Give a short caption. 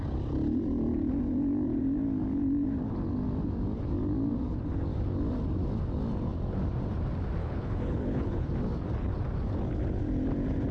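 Dirt bike engine running hard on an off-road course, rising and falling with the throttle.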